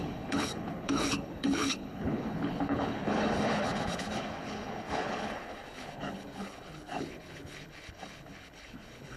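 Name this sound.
scrubbing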